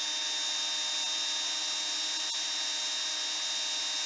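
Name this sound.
cordless drill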